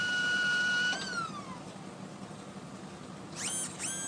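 Nitrogen gas whistling through the sample lift of an NMR spectrometer as the sample tube is lowered into the magnet on its gas cushion. A steady whistle falls in pitch and dies away about a second in, then two short whistles come near the end.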